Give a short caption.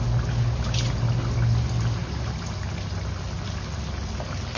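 Sultan fish steaks frying in hot oil in a wok on medium heat: a steady bubbling sizzle over a low hum.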